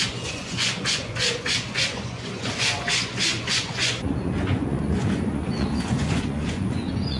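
Trigger spray bottle misting plant leaves in a quick series of hissing spritzes, about three a second. About four seconds in this gives way to outdoor ambience: a steady low rumble with a few faint bird chirps.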